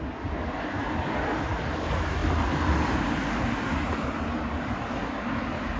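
A car passing along the street, its engine and tyre noise swelling to a peak about two seconds in and then slowly fading as it moves away.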